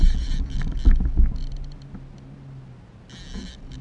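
Fishing reel whirring in short bursts while a hooked king salmon is played on a bent rod. Low rumble and knocks are heaviest in the first second or so, then quieter.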